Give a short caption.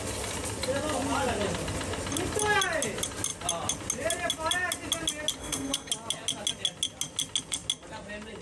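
Metal lathe work.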